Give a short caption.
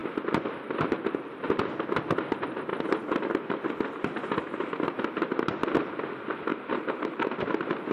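Fireworks display.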